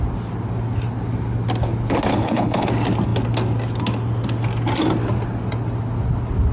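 VHS cassette being pushed into a JVC HR-J491MS VCR: a run of small plastic clicks and rattles, then one sharper clunk about five seconds in as the deck's loading mechanism takes the tape.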